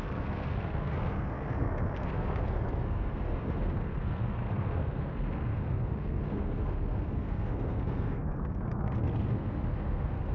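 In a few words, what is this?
wind noise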